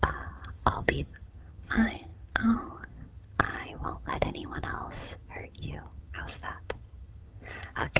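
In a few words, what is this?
whispering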